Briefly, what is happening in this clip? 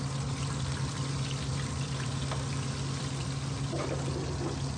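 Broast chicken pieces deep-frying in hot oil over a low flame: a steady sizzle with fine crackles, over a steady low hum.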